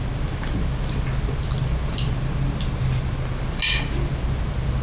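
Close-up chewing and soft mouth clicks of a person eating herring and fried potatoes, over a steady low hum. A little before four seconds in comes a single sharp click, a fork against the plate.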